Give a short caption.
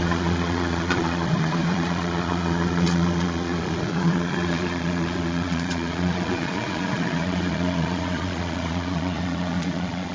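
Engine of a tracked rice combine harvester running.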